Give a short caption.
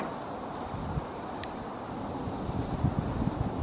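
A large flock of Bohemian waxwings calling together, their high trilled calls blending into one steady high-pitched chorus.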